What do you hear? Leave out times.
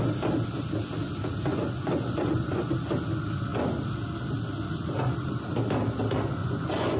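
Water-soaked Grill Rescue sponge-head brush scrubbing hot grill grates: the water hisses into steam against the metal, with irregular knocks and scrapes as the brush head strokes across the grates.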